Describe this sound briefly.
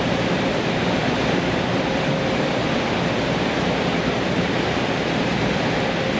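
Steady rushing mechanical noise with a faint constant hum, unchanging throughout: the running engine and propeller wash of a small coastal cargo ship manoeuvring alongside a quay, mixed with the drone of quayside plant machinery.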